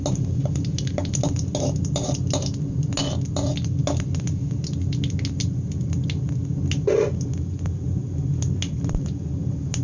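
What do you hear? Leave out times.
Whole cumin seeds, a bay leaf and dried red chillies tempering in hot oil in an iron kadai.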